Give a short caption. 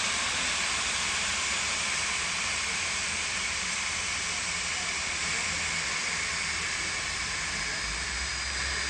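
Boeing 737-800's CFM56 turbofan engines running at idle as the jet taxis in, a steady jet whine and hiss that slowly gets quieter.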